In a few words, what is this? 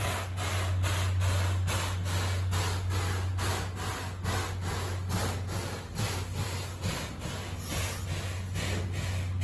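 steam locomotive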